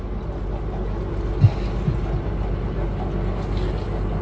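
Tour boat's engine running steadily with a low hum, and a brief low thump a little over one and a half seconds in.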